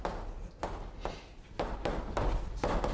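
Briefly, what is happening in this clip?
Chalk tapping and scraping on a blackboard as an equation is written, a quick irregular run of sharp taps.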